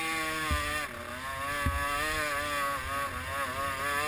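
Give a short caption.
Engine of an off-road race vehicle heard from an onboard camera, repeatedly revving up and falling back as it is ridden round a dirt track, with wind rushing over the microphone.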